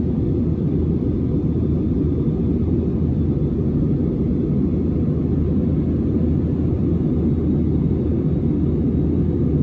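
Steady low rumble of an Airbus A320-family airliner in flight, heard inside the cabin from a window seat: jet engine and airflow noise, with a faint steady high whine over it.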